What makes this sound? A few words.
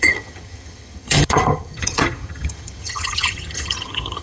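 coffee maker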